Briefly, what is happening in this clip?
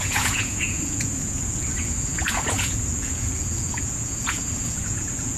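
Steady high-pitched insect chorus, with scattered short knocks and scrapes of a blade cutting fish on a wooden plank.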